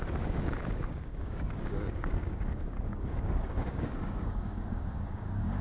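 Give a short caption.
Motorcycle engine running as the bike pulls out and rides along the road, with heavy wind buffeting on the microphone.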